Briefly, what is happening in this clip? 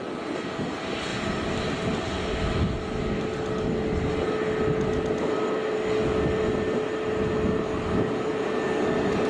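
Airbus A321neo's twin turbofan engines running at taxi power as the airliner rolls past: a steady engine noise with a held whining tone.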